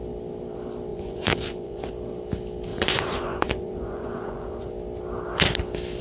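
Scattered taps and clicks of fingers on a phone touchscreen, about half a dozen sharp ones with the loudest about a second in, over a faint steady hum.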